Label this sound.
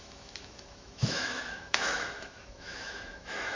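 breathing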